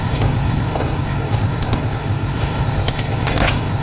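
Irregular clicks of a computer keyboard and mouse, about a dozen in all, bunched closer together near the end, over a steady low hum.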